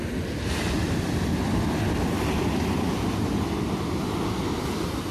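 Surf washing up the beach, a wave swelling about a second in and slowly easing off, with wind rumbling on the microphone.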